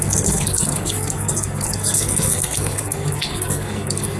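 Cloudy rinse water from washed bulgur being poured off a steel bowl into a stainless steel sink, splashing and trickling with many small drips.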